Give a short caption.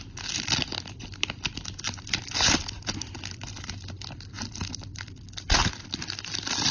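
Pokémon TCG booster pack's foil wrapper crinkling as it is handled and torn open, in a run of sharp rips.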